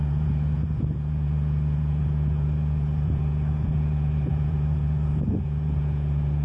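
A vehicle engine idling steadily, with a few short gusts of wind bumping the microphone.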